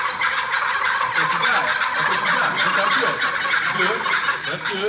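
Several hand-held turkey calls shaken at once to imitate gobbling: a continuous, overlapping fast rattle of gobbles that drops off suddenly at the very end.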